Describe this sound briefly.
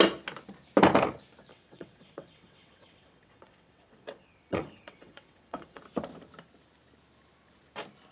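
Hammer blows on the cast-iron governor of an old oilfield engine, knocking the shaft assembly loose: one heavy cluster of knocks.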